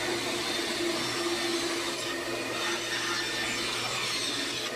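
Bandsaw running with a steady hum, its blade cutting a wooden spoon blank to rough in the handle profile.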